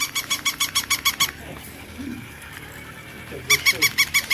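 Battery-operated toy puppy yapping: two quick runs of high, even yips, about seven a second, one near the start and one near the end.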